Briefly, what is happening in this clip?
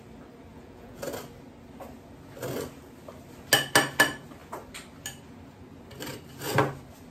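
Lemon peel being rasped on a fine handheld zester grater, in quick repeated strokes with short pauses.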